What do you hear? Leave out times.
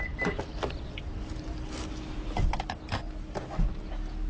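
A string of small clicks and knocks.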